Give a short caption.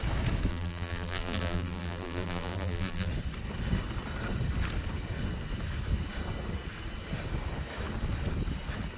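Mountain bike rolling down a dirt singletrack: a steady rumble of tyres and wind on the microphone.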